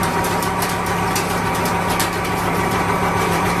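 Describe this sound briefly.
Face-milling cutter on a CNC mill cutting a steel block.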